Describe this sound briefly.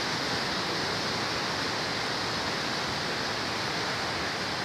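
Muddy floodwater of the Sapta Koshi River rushing and churning through the Koshi Barrage: a loud, steady rushing of turbulent water.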